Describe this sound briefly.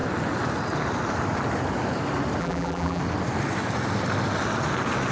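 City traffic on a wet road: a steady hiss of tyres and engines.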